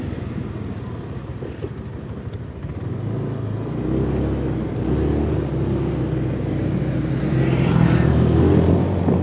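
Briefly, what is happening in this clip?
Motorcycle engine running while riding along a road, with wind noise on the microphone.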